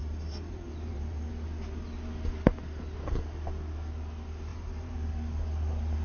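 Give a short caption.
A few light knocks and clicks as the aluminium strip and the plastic handle are handled on a workbench.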